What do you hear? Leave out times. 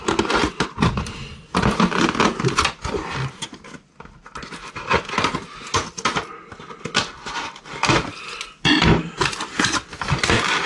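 RC car packaging being cut and pulled apart by hand: plastic and cardboard crinkling and tearing, with irregular clicks and knocks throughout.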